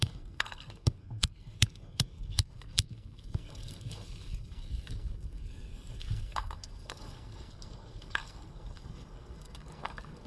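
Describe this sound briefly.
Walnuts being cracked with a hand-held stone against a flat stone.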